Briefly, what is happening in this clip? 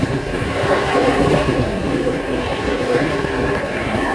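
Small sea waves breaking and washing in over a shallow stony shore, with wind buffeting the microphone.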